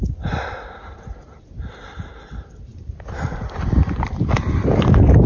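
A hiker's heavy breathing, three long breaths out of breath from climbing uphill in the heat, followed about three and a half seconds in by footsteps crunching on a loose rocky trail, growing louder.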